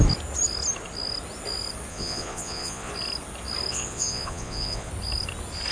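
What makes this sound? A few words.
insect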